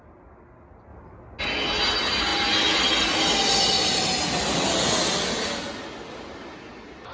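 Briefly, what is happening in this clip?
Twin-engine jet airliner passing low overhead on approach to the runway.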